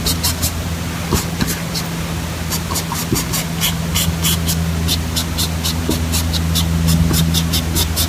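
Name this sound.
paintbrush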